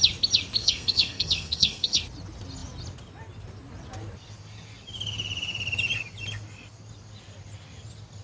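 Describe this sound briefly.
Birds singing and calling.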